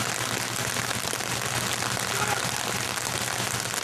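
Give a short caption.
Steady rain pattering, a dense even crackle of drops.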